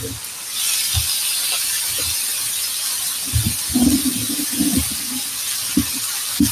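Pork belly slices starting to sizzle on an electric grill pan: a steady hiss that sets in about half a second in, with a few soft knocks.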